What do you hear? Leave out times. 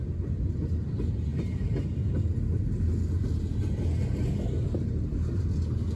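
Double-stack intermodal freight train's well cars rolling past, a steady low rumble of steel wheels on the rails.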